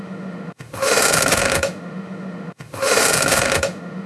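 Two short bursts of rushing, rustling noise, each about a second long, the first about a second in and the second near the end, over a faint steady hum.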